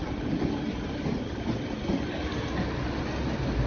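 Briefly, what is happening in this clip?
City street ambience: a steady rumble of passing road traffic mixed with the indistinct voices of passersby.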